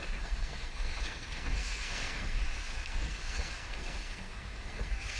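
Water rushing and hissing along the hull of a sailboat heeled over under sail, with wind rumbling on the microphone.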